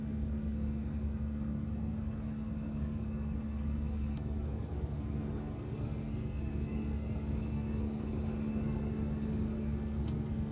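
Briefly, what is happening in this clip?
Steady drone of an Airbus A320's twin jet engines heard from inside the cabin during the climb after takeoff.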